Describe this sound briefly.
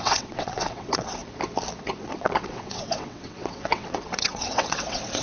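Close-miked biting and crunching of hard, shell-shaped cola-flavoured space candies: many sharp cracks in quick succession as the candy shells break between the teeth, with chewing in between.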